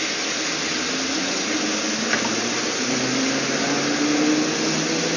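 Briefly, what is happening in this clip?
Train gathering speed.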